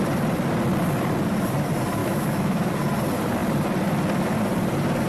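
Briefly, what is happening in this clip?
Mi-26 heavy-lift helicopter flying close by, carrying an airliner slung beneath it.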